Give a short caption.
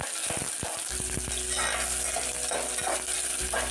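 Chopped onion frying and sizzling in hot oil in a metal pot while a spatula stirs it, with frequent short scrapes and knocks of the spatula against the pot.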